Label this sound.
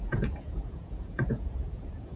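computer mouse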